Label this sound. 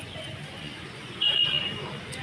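street traffic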